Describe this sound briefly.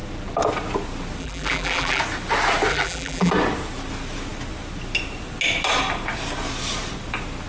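Hands threading a Singer sewing machine: scattered small clicks and taps, with brief rubbing as the thread is handled.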